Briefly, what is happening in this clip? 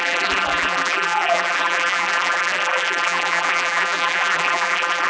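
Large crowd applauding: a long, steady round of clapping, with a few voices calling out now and then.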